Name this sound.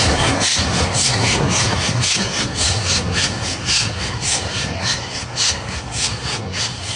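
steam locomotive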